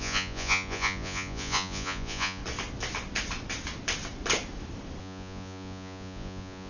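Tarot cards being shuffled by hand: quick crisp flicks of the cards, about four a second, for about five seconds, stopping, then one short rustle of a card near the end.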